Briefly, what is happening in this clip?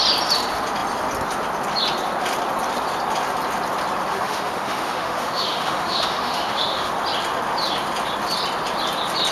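A flock of small birds chirping.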